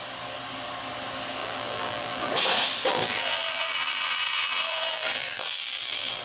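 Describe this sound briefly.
Fadal VMC 3016 CNC vertical machining center running a peck drilling cycle: the spindle and axis drives whir as the head drives down and retracts.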